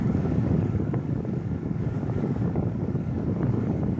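1966 Admiral Royal 106 window air conditioner running with its blower pushing air straight out of the discharge grille onto the microphone, giving a loud, steady rushing noise.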